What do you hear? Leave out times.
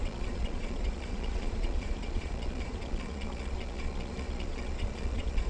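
Homemade model Stirling engine running steadily on a cup of hot water, giving a fast, even mechanical ticking with each stroke over a low hum.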